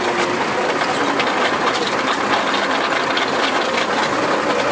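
Tractor engine running steadily under load while pulling a ridging implement through soil, with a fast, even mechanical clatter.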